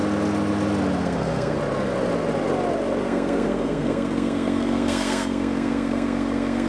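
Zero-turn riding lawn mower engine running steadily; about half a second in its pitch drops over a second or so as it slows, then it runs on evenly at the lower speed. A brief hiss about four and a half seconds in.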